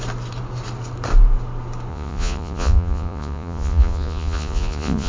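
Paper banknotes and a small paper envelope rustling and crinkling as bills are sorted and pushed into the envelope, with two dull thumps about one and a half and two and a half seconds in.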